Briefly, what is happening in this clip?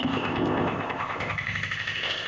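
Street traffic with a motorcycle engine passing close.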